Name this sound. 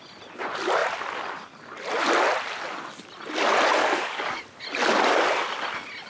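lake waves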